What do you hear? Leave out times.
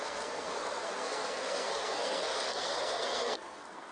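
LGB garden-scale model trains, hauled by battery-powered Corpet-Louvet locos, rolling along outdoor track with a steady clatter of wheels over the rails.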